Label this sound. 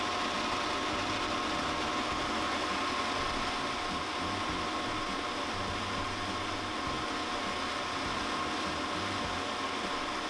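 pin mill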